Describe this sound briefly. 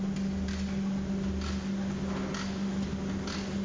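Meat brine injector running.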